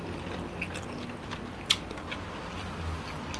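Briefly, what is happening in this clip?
Cooked king crab leg shells being cracked and pulled apart by hand, with chewing and sucking of the meat. There are irregular sharp cracks and snaps throughout, a few of them much louder than the rest.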